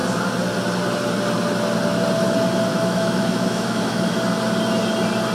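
Steady mechanical hum with a faint high whine held on one note, unchanging throughout.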